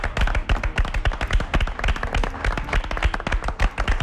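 A group of people clapping, many quick claps overlapping steadily.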